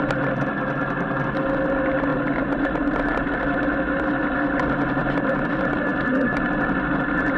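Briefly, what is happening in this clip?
Royal Enfield Classic 350's single-cylinder engine running steadily as the motorcycle rides along, heard close from a camera mounted on the bike.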